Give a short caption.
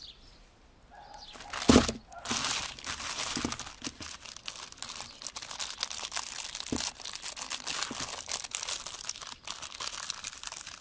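Clear plastic ice cream bar wrappers being crinkled and torn open by hand.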